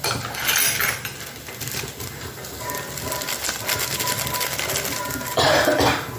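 Spices frying in hot oil in a non-stick pan, with light crackling clicks, then a brief loud clatter of kitchen utensils about five and a half seconds in, twice in quick succession.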